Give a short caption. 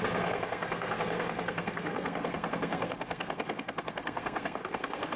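A helicopter flying past with its rotor blades beating.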